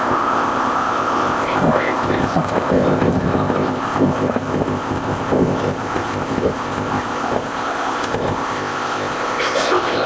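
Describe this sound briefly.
A river cruise boat's engine running steadily under way, a constant drone heard from inside the cabin.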